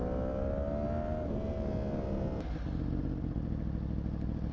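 Yamaha R1 sportbike's inline-four engine pulling under throttle on the move, its pitch rising steadily for about two and a half seconds. A click then ends the rise, and the engine settles into a steadier, lower sound.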